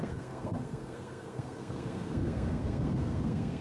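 Wind buffeting an outdoor microphone: a low rumble that swells about halfway through, with a few faint voice-like sounds in the first second.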